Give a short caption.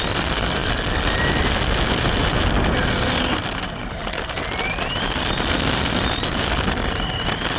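Radio-controlled racing car heard from a camera mounted on it: a high motor and drivetrain whine that climbs in pitch again and again as the car accelerates, over constant rushing noise from the tyres and the car's movement.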